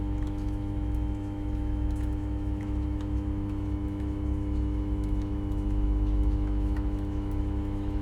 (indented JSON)
{
  "title": "Švabiceva ulica, Ljubljana - hum of transformer station",
  "date": "2012-11-05 22:55:00",
  "description": "electric hum of transformer at a parking deck, dripping water",
  "latitude": "46.04",
  "longitude": "14.50",
  "altitude": "297",
  "timezone": "Europe/Ljubljana"
}